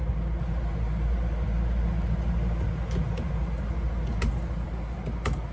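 Steady low mechanical hum of room noise, with a few short sharp clicks about three, four and a half and five and a half seconds in.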